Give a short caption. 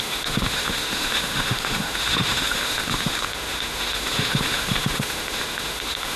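Mountain bike running fast down a dirt forest trail: irregular knocks and rattles of the bike over roots and bumps, over a steady hiss of tyres and wind.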